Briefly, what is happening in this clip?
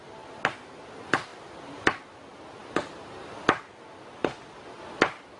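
A blade chopping into the base of a bamboo stalk.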